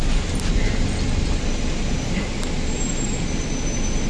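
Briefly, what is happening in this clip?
Bus engine running under way, heard inside the passenger saloon, with the heavy rumble of a burst turbo exhaust.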